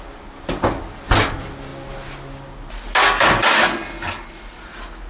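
Oven door and baking tray being handled: two light knocks, then a quick run of loud clanks about three seconds in and a last knock shortly after.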